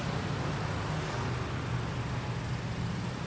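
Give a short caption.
Street traffic: motorcycle and car engines running close by in a steady rumble.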